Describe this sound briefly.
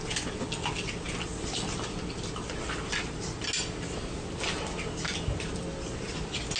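Eating sounds at a table: chewing and small clicks of cutlery and dishes, irregular and fairly quiet.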